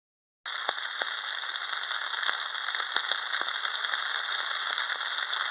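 Rain falling steadily in a thunderstorm, a dense hiss with many sharp individual drop hits through it. It starts suddenly under a second in and cuts off abruptly at the end.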